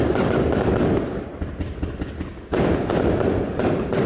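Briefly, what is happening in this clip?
Aerial fireworks battery firing continuously: a rapid run of launch thumps and overlapping bangs as shells burst into white crackling stars.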